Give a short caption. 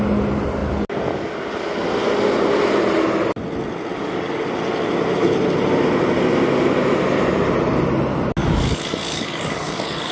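Heavy trucks' engines running and passing, loud and continuous, with the sound changing abruptly several times as one short clip cuts to the next.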